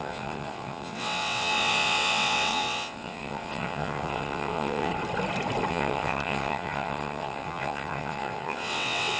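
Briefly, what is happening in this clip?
Scuba regulator breathing underwater: a short hiss on each inhale.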